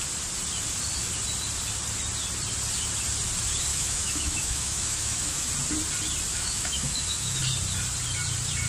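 Outdoor rural ambience: a steady high hiss over a low rumble, with faint short bird chirps scattered through the second half. A single sharp click comes about a third of half a second in.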